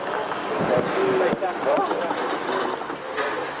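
Outdoor course ambience: an even hiss with faint, distant voices rising and falling.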